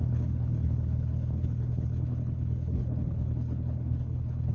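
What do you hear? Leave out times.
2022 Toyota GR86's 2.4-litre flat-four engine heard through an aftermarket catback exhaust, idling steadily.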